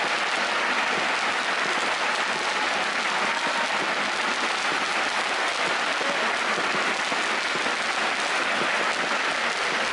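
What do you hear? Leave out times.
Large football stadium crowd in a steady, loud wash of cheering and clapping.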